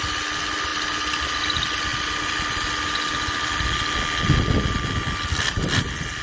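Cordless SDS hammer drill boring a 6 mm hole into concrete ground, its motor running with a steady whine. It turns rougher and louder twice around the middle and stops near the end.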